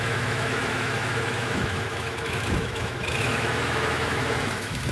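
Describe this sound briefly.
Homemade tractor's engine running steadily at idle.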